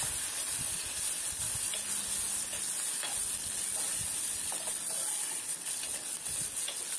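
Sliced onions, green chillies and curry leaves frying in hot oil in an aluminium pot, a steady sizzle, with a metal spoon stirring and clicking against the pot from time to time.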